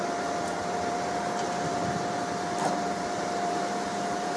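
Truck-mounted knuckle-boom crane on a Scania truck working a lift: a steady mechanical hum with a constant high-pitched whine.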